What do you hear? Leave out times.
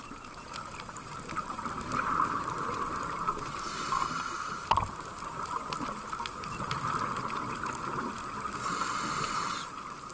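Underwater sound of a scuba diver breathing through a regulator.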